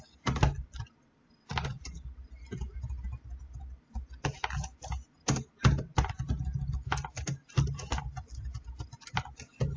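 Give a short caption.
Typing on a computer keyboard: irregular runs of keystrokes.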